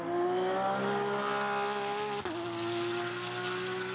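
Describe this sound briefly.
Porsche 992 GT3 R race car's naturally aspirated 4.2-litre flat-six accelerating hard past. The note climbs through the gear.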